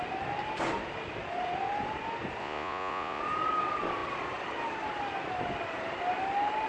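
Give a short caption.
Emergency vehicle sirens.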